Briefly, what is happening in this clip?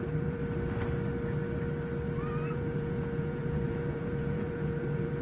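Steady cabin noise inside a Boeing 787-10 airliner: a low rumble from the engines and air systems with a steady whine held on one pitch, and a few faint brief chirps.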